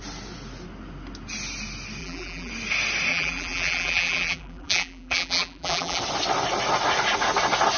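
Compressed-air blow gun hissing in repeated blasts, blowing debris out of the crankshaft's pilot bushing bore. A short blast is followed by a long one, then a few quick squirts, then a last long, loud blast that cuts off near the end.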